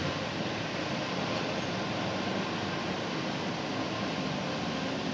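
Steady rumble and road noise of a moving vehicle, heard from inside.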